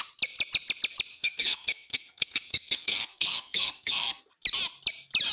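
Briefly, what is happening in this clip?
Otters chirping and squeaking.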